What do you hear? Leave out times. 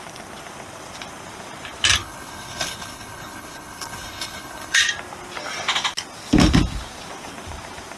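Several separate clinks and knocks of small metal carburettor parts being handled and set into a metal parts tray.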